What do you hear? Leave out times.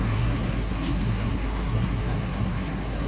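CPH rail motor pulling away from the platform: its engine runs with a steady low hum over wheel-and-rail noise.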